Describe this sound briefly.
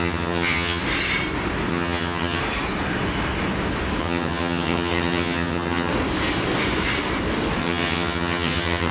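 High-sided freight cars of a long freight train rolling steadily past: a continuous rumble of wheels on rail.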